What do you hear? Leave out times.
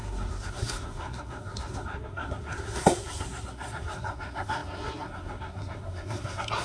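Dog panting steadily.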